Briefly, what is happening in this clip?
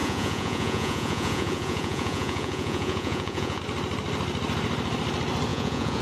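Paddy thresher driven by a small engine, running steadily under load as rice stalks are fed into its threshing drum, the engine hum mixed with the dense rattle of grain being beaten from the stalks.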